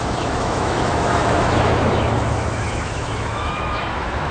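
Outdoor ambience: a steady low hum with a few faint bird chirps about three seconds in.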